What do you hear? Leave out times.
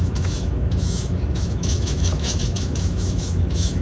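Paintbrush stroking and dabbing metal-flake rust paint onto a window frame.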